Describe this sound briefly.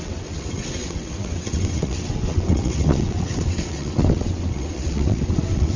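Low rumble of city street traffic and wind on a phone microphone, carried by a walking camera, with a few louder thumps and swells.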